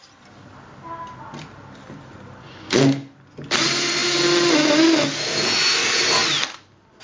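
Electric drill boring a pilot hole through a pine board, the starting hole for a jigsaw circle cut: a steady high-pitched whine for about three seconds that winds down at the end.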